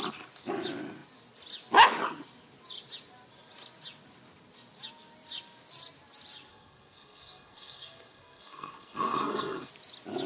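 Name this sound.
dog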